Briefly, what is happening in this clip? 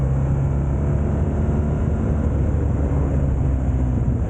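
BMW R 1200 GS Rallye's flat-twin boxer engine running under way, its pitch rising and falling several times with the throttle.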